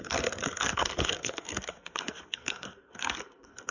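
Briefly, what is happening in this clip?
Clear plastic blister packaging crinkling and crackling in quick, irregular crackles as it is handled.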